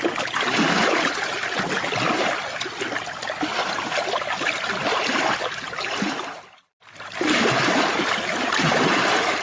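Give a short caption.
Wind and surf noise on a phone microphone at the beach.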